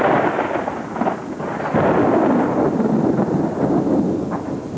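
Rolling thunder rumbling, swelling suddenly about two seconds in and then slowly dying away.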